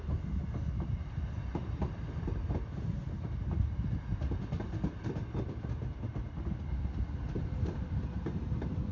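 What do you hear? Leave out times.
MBTA commuter train led by an HSP-46 diesel-electric locomotive.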